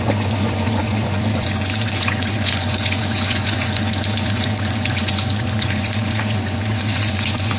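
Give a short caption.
Floured mackerel deep-frying in hot oil.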